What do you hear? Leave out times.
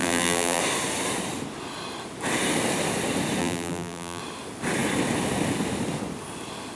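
A person blowing on a freshly lit kindling fire to coax it into flame.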